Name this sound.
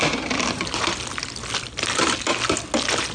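stirring food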